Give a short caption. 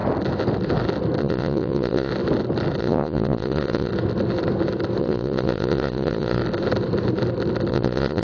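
Steady rush of wind across the microphone of a bike-mounted action camera, mixed with the hum of road-bike tyres rolling on a concrete road at speed.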